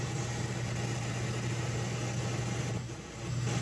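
Vintage Fisher 432 stereo receiver playing steady radio static over a low hum through its speaker, dipping briefly near the end as the tuning is turned.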